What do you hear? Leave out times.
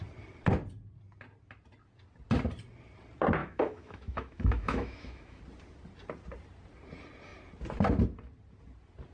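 Remington 11-87 semi-automatic shotgun being worked on by hand at the receiver: a string of irregular sharp knocks and clicks, some louder thunks among them.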